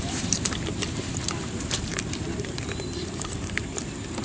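Freshly caught small fish flipping in a plastic bucket of shallow water: scattered, irregular light wet ticks and pats, over a low steady rumble.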